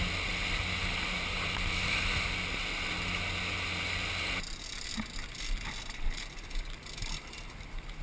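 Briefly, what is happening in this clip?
Twin outboard motors running under way, a steady low hum under the rushing of the wake and hull through the water.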